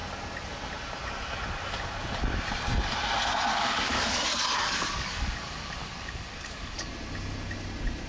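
Gusty wind rumbling on the microphone, with a vehicle passing on the road about three seconds in, its tyre noise swelling and fading over about a second and a half.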